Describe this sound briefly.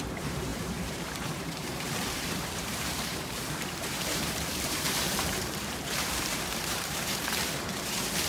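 Wind blowing across the phone's microphone.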